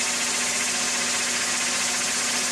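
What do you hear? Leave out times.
Ultra-high-pressure water jet blasting old paint off steel plate: a steady hiss of the jet over the even, engine-like drone of the high-pressure pump unit.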